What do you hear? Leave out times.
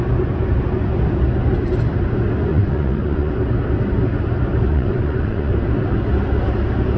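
Steady rumble of a moving car heard from inside: road, engine and wind noise, unchanging throughout.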